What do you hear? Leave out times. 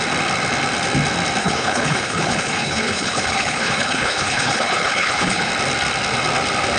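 Radio-controlled Liebherr 574 wheel loader model working a soil pile, its electric motors and hydraulics whining steadily.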